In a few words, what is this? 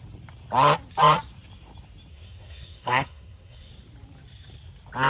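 goose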